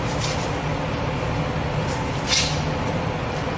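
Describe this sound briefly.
Kitchen knife peeling and trimming a red onion: a few soft clicks and scrapes.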